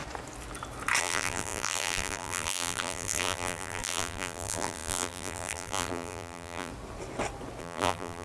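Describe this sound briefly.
Bites and chewing of a raw lettuce leaf wrapped around sambal, close to a clip-on microphone.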